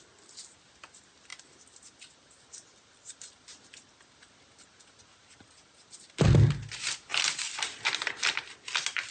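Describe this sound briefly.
Soaked paper being rubbed and crumpled between the fingers, soft scratchy rustles as it breaks up into a net-like lace.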